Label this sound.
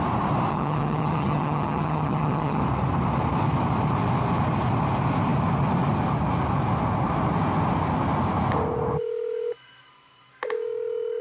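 explosion, telephone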